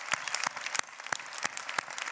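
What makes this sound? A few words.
crowd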